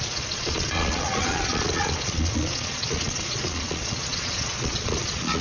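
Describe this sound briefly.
Food frying in a pan with a steady sizzle, and a cooking utensil knocking and scraping against the pan now and then, with one sharp knock late on.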